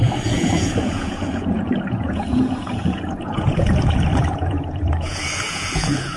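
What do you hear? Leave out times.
Scuba diver breathing underwater through a regulator.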